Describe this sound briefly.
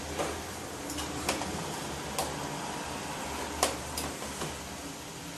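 Scattered light clicks and knocks of a hard drive and the computer's internal parts being handled as the drive is lifted out of a Sony Vaio all-in-one, over a faint low hum.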